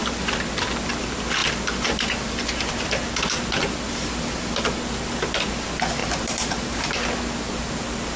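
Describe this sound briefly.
Computer keyboard being typed on: irregular short runs of key clicks with pauses between, over a faint steady hum.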